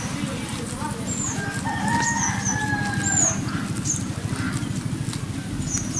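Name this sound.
rooster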